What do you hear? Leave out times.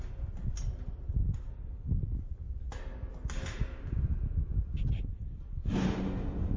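Metal bird cage being handled: scattered clicks and rattles of its steel doors and bars.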